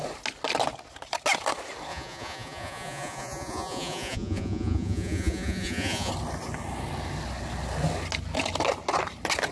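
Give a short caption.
Skateboard on concrete.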